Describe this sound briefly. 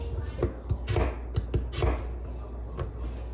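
Chef's knife chopping carrots on a bamboo cutting board: several sharp knocks of the blade striking the wood at uneven intervals.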